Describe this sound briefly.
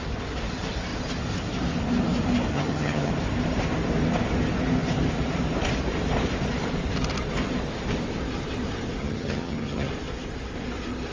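A passenger train's coaches rolling past, their wheels clicking over the rail joints.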